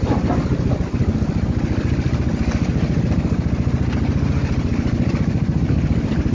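An engine on the fishing boat running steadily, with a fast, even pulsing beat.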